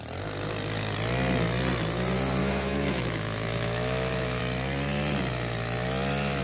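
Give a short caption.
Two-stroke petrol strimmer (brush cutter) cutting long grass, its engine revving up and down as the head swings, with a few brief drops in revs.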